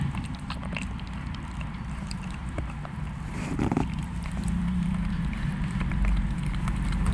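Mother cat in labour tending her newborn kitten, with a short low sound just after the start and another about three and a half seconds in, over a steady low hum and faint clicks.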